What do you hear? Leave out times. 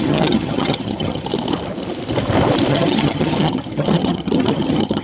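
Mountain bike rolling over a dirt road, heard from a camera mounted on the handlebars: a continuous rough rumble with frequent small knocks and rattles from the bike and mount.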